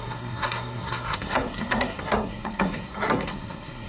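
Bolts and nuts being threaded by hand into an elliptical trainer's stabilizer tube: irregular small metal clicks and ticks, two or three a second, as the hardware is set loosely in place.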